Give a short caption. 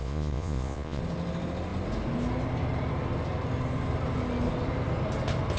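Solaris Urbino II 18 articulated city bus with a ZF Ecomat automatic gearbox idling steadily.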